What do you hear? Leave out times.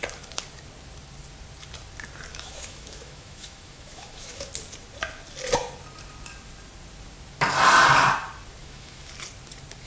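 Sticky slime worked by fingers, poked and pulled out of a plastic jar: scattered wet clicks and pops.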